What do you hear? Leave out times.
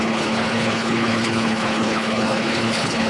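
John Deere 8100 tractor's six-cylinder diesel running steadily under load while pulling a disk ripper through the ground, heard from inside the cab as an even drone with a faint rattle over it.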